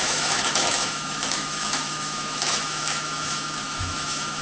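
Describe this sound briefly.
MIG welding arc on aluminium from a Millermatic 211, a steady crackling buzz.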